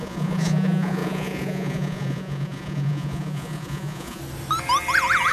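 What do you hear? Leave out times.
Highway traffic passing, with cars' and trucks' engines running.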